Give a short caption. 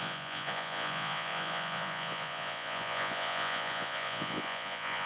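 Suzuki Jimny's engine running under load as it pulls a land anchor across grass on a taut tow line.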